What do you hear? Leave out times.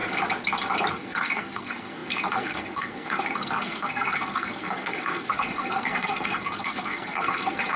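A small electric tabletop fountain: a thin stream of water trickling and dripping steadily into its bucket and basin.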